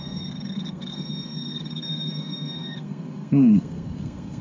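Garrett Pro-Pointer AT pinpointer sounding a steady high alarm tone as it is worked around a dug hole, picking up metal: on for about a second, then about two seconds after a short break, and briefly again near the end. About three and a half seconds in, a short vocal hum is the loudest sound.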